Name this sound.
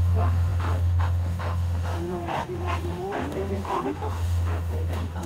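dog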